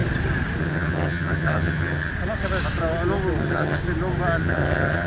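Several men's voices talking at once, indistinct, over a steady low rumble.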